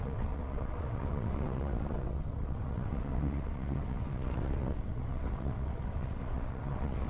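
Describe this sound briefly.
Wind rushing over a GoPro's microphone on a moving e-bike: a steady low rumble with no break.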